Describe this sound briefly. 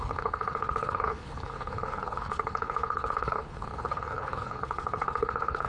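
A frog croaking over and over.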